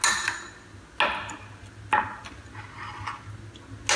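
Metal spoon stirring a thick garlic-and-shallot marinade in a ceramic bowl, clinking against the bowl four times, about a second apart, with the loudest clink near the end.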